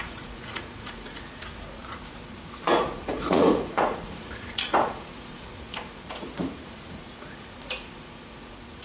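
Scattered small clicks and knocks from handling alligator-clip test leads and a removed oil pressure switch on a workbench. The louder knocks come between about two and a half and five seconds in.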